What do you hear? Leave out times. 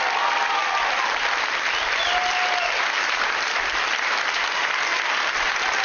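Audience applauding steadily.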